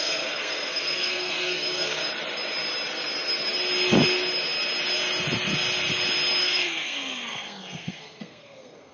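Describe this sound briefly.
Kenmore DS4020 cordless stick vacuum's motor running with a steady high whine.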